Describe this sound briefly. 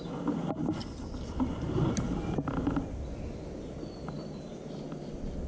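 Clicks and handling noise from a fishing rod and spinning reel as the lure is cast and cranked back, with small birds giving short high chirps now and then.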